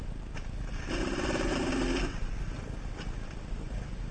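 ATV engine pulling up a steep dirt climb, its note rising to a steady higher pitch for about a second and then dropping away, under low wind rumble on a helmet-mounted microphone. A couple of light knocks near the end.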